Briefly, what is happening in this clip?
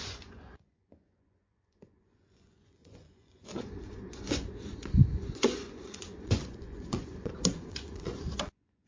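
Cardboard shipping box being opened and unpacked by hand: tearing and scraping of tape and cardboard with sharp clicks.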